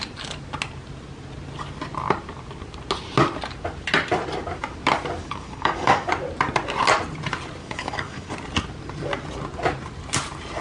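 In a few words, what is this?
plastic wrap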